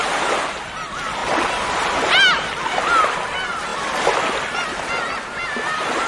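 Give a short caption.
A flock of gulls calling over and over, short arched cries overlapping one another, over the steady wash of surf.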